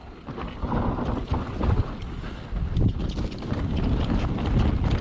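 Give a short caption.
Mountain bike descending fast on steep, dry, rough singletrack: a continuous clatter of tyres over dirt, rocks and roots, with a steady low rumble and irregular knocks from the bike rattling over the bumps.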